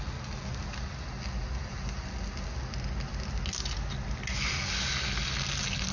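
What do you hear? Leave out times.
Sliced mushrooms sizzling in a small nonstick frying pan, with a few sharp taps and clicks against the pan as an egg is cracked into it.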